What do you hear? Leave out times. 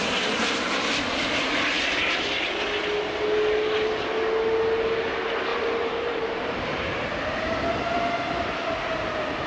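Jet airliner on landing approach passing low overhead: a Virgin Atlantic Airbus A350's Rolls-Royce Trent XWB turbofans.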